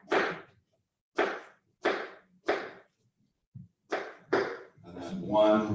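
A kitchen knife's blade drawn against steel in quick scraping strokes, about eight of them in uneven pairs roughly half a second apart, each dying away quickly, as when a knife is honed. A voice is heard briefly near the end.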